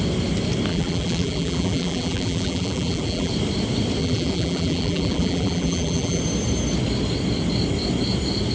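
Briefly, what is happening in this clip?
Insects chirping steadily with an even, pulsing high trill, over a steady low rumbling noise.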